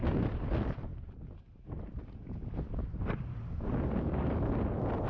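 Rushing air buffeting the microphone of a skydiver's GoPro action camera, loud and gusty, dipping briefly about one and a half seconds in.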